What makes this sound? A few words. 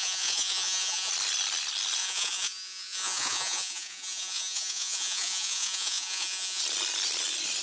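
angle grinder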